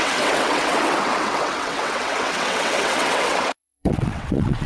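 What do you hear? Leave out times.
Small waves of Lake Ladoga lapping and washing up on a sand beach.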